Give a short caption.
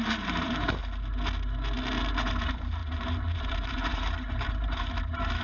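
Mitsubishi Lancer Evolution IX rally car's turbocharged four-cylinder engine running hard, with gravel and tyre noise, heard from inside the cabin.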